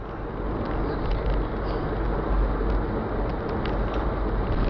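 Steady road noise in a moving car: a deep, even rumble of engine and tyres, recorded by a dash camera.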